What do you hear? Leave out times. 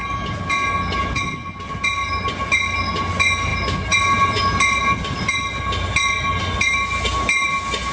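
Caltrain commuter train arriving, cab car leading.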